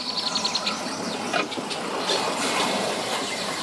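A bird's rapid trill of short high chirps in the first second, over steady outdoor background noise.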